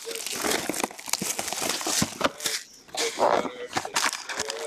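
Rustling, crinkling and tearing of plastic and foil wrapping as a box of trading card packs is opened and handled, with small clicks and taps between.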